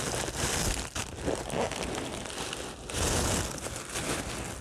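Thin plastic wrap crinkling as it is pulled off a doll's head, in irregular rustles with the sharpest bursts about a second in and about three seconds in.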